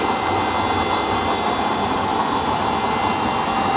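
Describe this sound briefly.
Homemade used-oil double-burner stove running with both burners lit: a steady roar of the forced-air flames and blower, with a faint steady tone over it.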